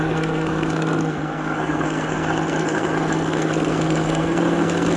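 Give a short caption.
Heng Long 1/16 Tiger 1 RC tank driving, its built-in sound unit playing a simulated tank engine that steps up and down in pitch with the throttle, over a thin whine from the drive that rises and falls with speed.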